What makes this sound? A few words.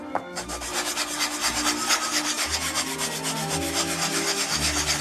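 wood rubbing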